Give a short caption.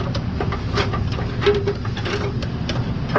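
Irregular light clicks and knocks of hand work on the remote clutch bleeder being mounted at the firewall, over a steady low hum.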